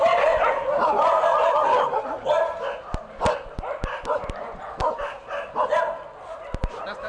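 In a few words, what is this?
dog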